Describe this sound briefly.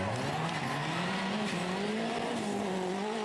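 Toyota Celica rally car's engine revving hard under acceleration, its pitch climbing in long sweeps and dropping at each gear change, with the tyres sliding on loose gravel.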